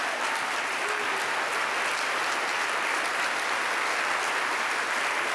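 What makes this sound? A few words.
applause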